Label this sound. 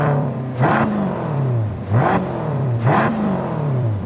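car exhaust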